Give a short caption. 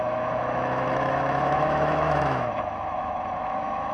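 Formula Vee racing car's air-cooled Volkswagen flat-four engine, heard onboard as the car drives away.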